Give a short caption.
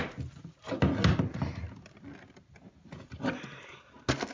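Plastic shrink wrap crinkling as it is peeled off a metal Pokémon card tin, mixed with irregular thunks and knocks of the tin being handled and its lid being pulled off.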